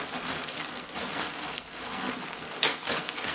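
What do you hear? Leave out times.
Plastic wrapping of an IKEA pillow crinkling and crackling as it is gripped, pulled and torn open by hand, with irregular sharp crackles throughout.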